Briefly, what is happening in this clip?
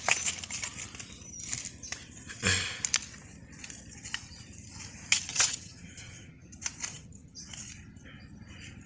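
Dry fallen leaves crackling and rustling in short bursts of clicks as a hand pushes them aside on soil.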